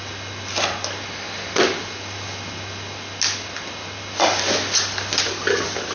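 Hands handling a foam-board model flying wing: scattered light taps and clicks, busier in the second half, with one sharp click near the end.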